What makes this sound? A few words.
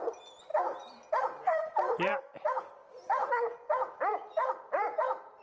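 hound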